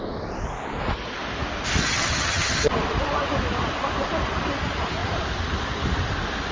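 Waterfall plunging onto rocks, a steady rush of falling water, with wind and spray buffeting the microphone. A sharp knock about two and a half seconds in.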